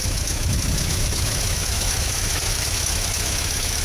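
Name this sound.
car engine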